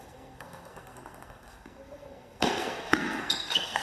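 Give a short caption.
Table tennis rally.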